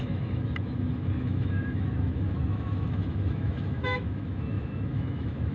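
Steady low road and engine rumble of a vehicle driving along a highway, heard from on board, with a brief rush of noise at the very start and one short horn toot about three and a half seconds in.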